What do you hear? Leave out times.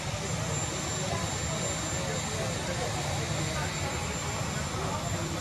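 Steady turbine engine noise of a helicopter running on the ground, under the chatter of a crowd.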